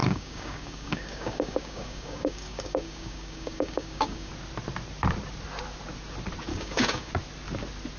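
Scattered clicks and knocks of a CB radio's power leads and metal PL-259 coax plug being handled and unplugged, with a short rustle late on.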